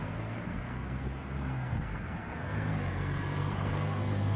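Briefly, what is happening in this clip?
Cars passing on the street beside the pavement, one after another.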